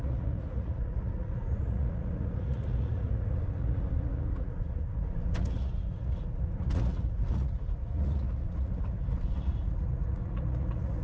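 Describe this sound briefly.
Semi-truck heard from inside its cab while driving: a steady low engine and road drone.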